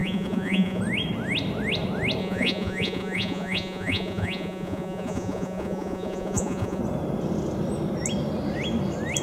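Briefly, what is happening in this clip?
Northern cardinal singing.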